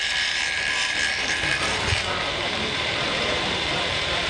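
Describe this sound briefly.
Scale-model wood chipper running, a steady mechanical whine over a hiss.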